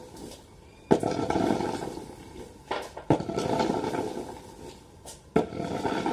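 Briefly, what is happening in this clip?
A rake dragged through a layer of arecanuts (betel nuts) spread out to dry, turning them over. Each of the five strokes starts with a sharp knock of the rake blade.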